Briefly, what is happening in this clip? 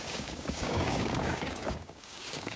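A fabric tarp being pulled back and handled over dry leaves and grass: irregular rustling and crackling.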